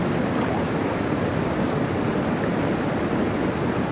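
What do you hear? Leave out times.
Steady rush of river water running over rocks, with a few faint light clicks now and then.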